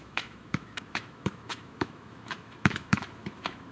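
Football being juggled with the feet: a run of short, dull thuds as the ball is kicked up again and again, about three or four touches a second, with two harder touches about three seconds in.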